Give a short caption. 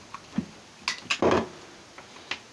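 Scattered clicks and knocks of a plug, plug adapter and cable being handled and pushed into a power strip socket.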